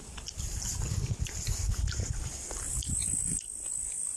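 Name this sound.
insects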